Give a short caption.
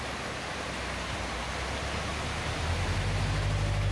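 Steady rushing of a mountain river.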